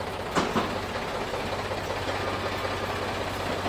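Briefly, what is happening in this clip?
Case/David Brown 885 tractor engine running, growing steadily louder as the tractor pulls in with its loader bucket full of sawdust.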